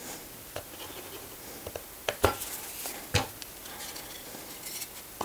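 Light handling sounds on a workbench: a few short wooden knocks and taps as small pieces of fence picket are set upright on a glued board. The two loudest knocks come about two and a half and three and a half seconds in.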